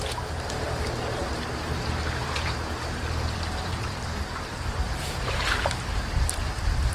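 River water running steadily, with a few faint clicks and knocks over it.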